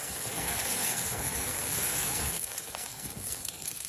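Marinated meat and vegetables sizzling on a wire grill over a charcoal fire as liquid is poured onto them. The hiss is loud at first and eases about two and a half seconds in, leaving lighter crackling.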